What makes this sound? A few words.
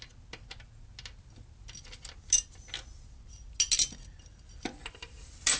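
ratchet wrench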